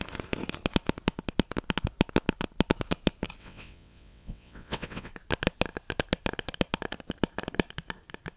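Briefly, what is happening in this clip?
Fingernails scratching and tapping rapidly right at a mini microphone: a dense run of close, crisp scrapes and clicks with a few brief pauses.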